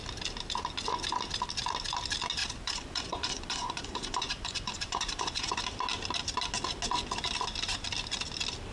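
A thin metal stirring rod clicking and scraping against a plastic cup while two-part polyurethane casting resin is mixed: a fast, uneven run of light ticks that stops near the end.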